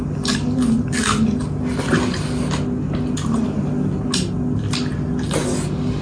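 Close-up chewing and biting of food, with irregular short wet mouth clicks and smacks.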